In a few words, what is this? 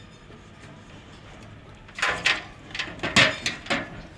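drum pump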